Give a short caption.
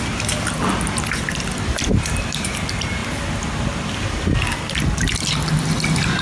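Raw fish being washed by hand in a stainless steel bowl of water: splashing, dripping and wet squishing, with occasional sharp knocks of fish and hands against the bowl.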